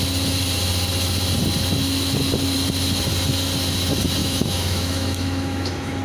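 Steady low drone of shipboard machinery, with a higher hum that comes and goes, under a broad hiss of wind on the microphone that eases off near the end.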